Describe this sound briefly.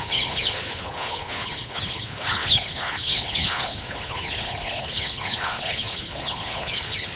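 Many small birds chirping and calling over a steady, high-pitched insect drone.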